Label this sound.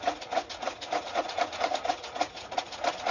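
sewing machine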